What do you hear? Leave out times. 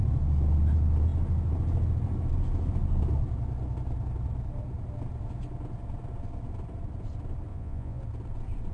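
Caterpillar C9 inline-six diesel of a Neoplan AN459 articulated transit bus, heard from inside the cabin as a low rumble.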